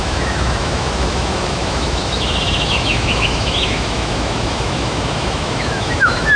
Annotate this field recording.
Two, maybe three, Golden Orioles singing at each other from different positions in the landscape. The nearest one screeches once. Birch and beach leaves hiss in the breeze, a chaffinch sings in the distance and a woodpecker calls occasionally.